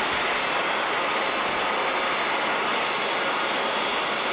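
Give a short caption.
Boeing 767 jet airliner's engines on its landing rollout, a steady rushing noise with a high whine.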